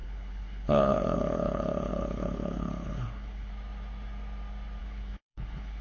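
A man's voice: a drawn-out, hesitant "do... uhh" lasting about two seconds, then only a low, steady electrical hum, broken by a brief dropout near the end.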